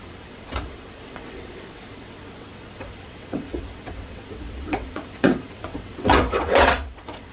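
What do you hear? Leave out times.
Hard plastic clicks and knocks from the black plastic side panel and housing of a De'Longhi ECAM coffee machine being fitted and snapped into place.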